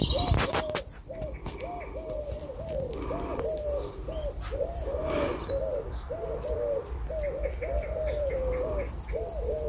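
Pigeon cooing, a steady run of soft rolling coos about two or three a second. A few high chirps from small birds come at the start, and there is one sharp knock about half a second in.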